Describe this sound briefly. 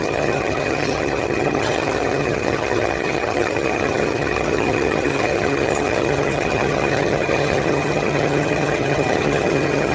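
Washing machine running with its drum turning the laundry: a steady motor hum with a thin high whine.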